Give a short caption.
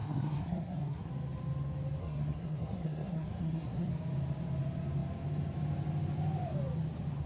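Loud ZF automatic gearbox howl of a Mercedes-Benz O405G articulated bus, heard from inside the cabin over the deep drone of the engine.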